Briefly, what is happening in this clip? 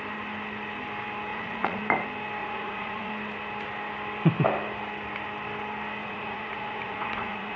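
A red plastic spatula knocking and scraping against a stainless steel bowl as cut fish is stirred through spice paste, in a few scattered sharp clinks.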